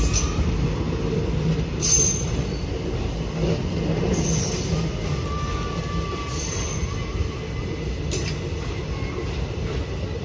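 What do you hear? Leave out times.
Indian Railways passenger coaches rolling past on departure: a steady deep rumble of steel wheels on the rails.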